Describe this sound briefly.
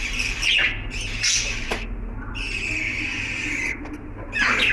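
Budgerigars chirping and squawking.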